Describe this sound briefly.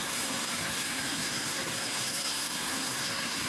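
Bell 206 JetRanger III helicopter running on the ground with its main rotor turning: a steady turbine whine over the rotor and engine noise.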